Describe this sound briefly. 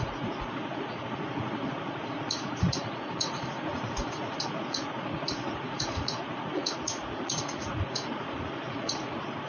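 Irregular clicks from a computer mouse and keyboard, several dozen in all, over a steady background hiss.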